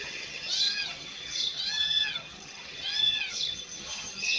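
A kitten meowing three times, each a high call that rises and then falls in pitch, about a second apart.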